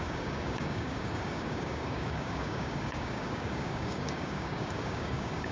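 Kitchen knife knocking on a wooden cutting board while slicing tomatoes: two sharp taps about two seconds apart and a fainter one near the end. Under them runs the steady rush of a waterfall.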